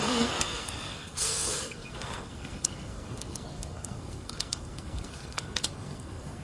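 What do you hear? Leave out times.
Close eating sounds of a man tearing and chewing roasted meat.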